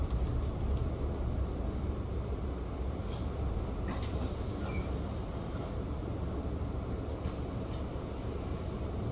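Volvo B5TL double-decker bus's four-cylinder diesel and cabin rumble, heard from the upper deck: low and steady as the bus creeps forward, then idling once it stops. A few faint clicks and rattles sit on top.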